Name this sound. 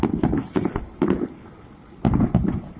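fireworks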